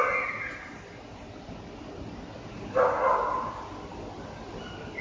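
Boxer dog barking, two short sudden barks about three seconds apart, with a thin high whine leading into the first and another near the end.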